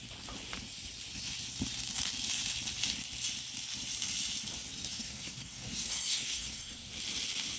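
Wood fire crackling and hissing under a grill of beef skewers, with scattered sharp pops and a couple of louder swells of hiss.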